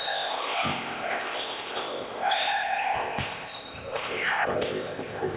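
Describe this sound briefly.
Basketball game sound in a large gym: the ball bouncing on the hardwood amid indistinct, echoing voices of players and spectators.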